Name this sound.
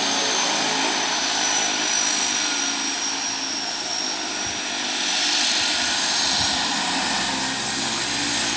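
turboprop plane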